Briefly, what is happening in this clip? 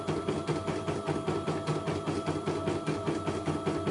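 CNY computerized embroidery machine stitching a design: a rapid, steady needle clatter with a whining motor tone that shifts in pitch several times as the hoop moves.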